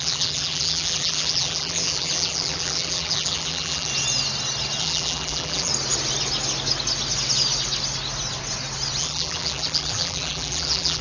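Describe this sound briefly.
Many white-eyes (pleci, Zosterops) chirping and twittering at once in a dense, unbroken chorus of high notes, with a steady low hum underneath.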